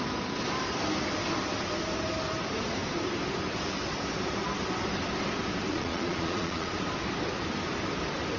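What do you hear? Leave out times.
New York City Subway R62A train running along the station platform: a steady rumble of wheels on rail, with a faint steady whine over it.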